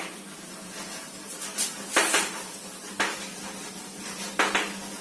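Chalk writing on a blackboard: several short scratchy strokes and taps, spaced irregularly, over a steady low hum.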